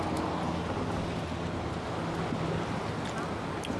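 Outdoor street background: a steady low engine hum with wind on the microphone.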